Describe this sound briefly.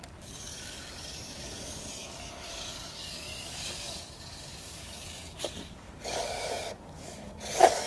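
Electric motor and gear drive of a 1/12-scale FMS Toyota FJ45 RC truck whining at a wavering pitch as it crawls over logs and up a wooden rail, preceded by a few sharp clicks.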